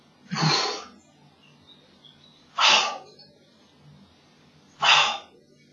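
A man breathing out hard three times, about two seconds apart, with each repetition of a bodyweight exercise. Each breath is a short, strained huff of effort.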